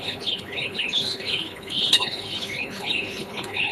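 Small birds chirping and twittering, with a few light clinks as cut aubergine pieces are set down on a steel plate.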